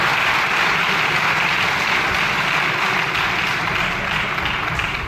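Many people in a legislative chamber applauding, the applause dying away near the end.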